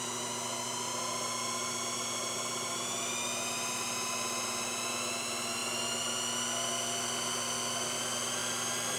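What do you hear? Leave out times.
Brushed electric motor running a belt-driven generator, its whine climbing slowly and steadily in pitch and getting a little louder as it is pushed to higher speed. The generator is loaded more and more while charging a battery.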